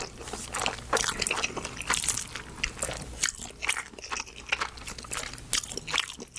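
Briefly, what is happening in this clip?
Eating sounds of Chapagetti black-bean-sauce instant noodles: slurping mouthfuls of noodles and chewing, with a dense, irregular run of wet smacks and crunches.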